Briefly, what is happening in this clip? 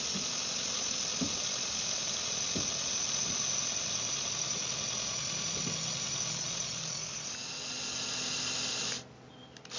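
Small electric motors and plastic gears of a motorised Lego Technic tractor model whining steadily, with brief dropouts a few times.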